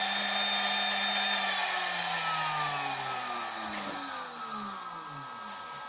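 1.5 kW air-cooled GDZ-80 spindle on a frequency inverter spinning down to a stop after an M5 command: its whine falls steadily in pitch and fades out near the end. A sharp click follows just before the end.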